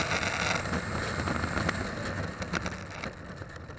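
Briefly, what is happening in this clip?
Onboard sound of a Dynam Pitts electric RC plane in flight: air rushing over the camera's microphone and the whine of its electric motor and propeller, the whine's pitch dipping and recovering several times with throttle.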